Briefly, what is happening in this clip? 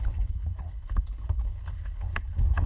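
Wind buffeting the microphone of an action camera mounted on a windfoil board, with water rushing and splashing against the board and many short knocks from the board and rig.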